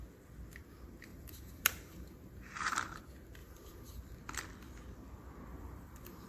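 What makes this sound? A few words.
syringe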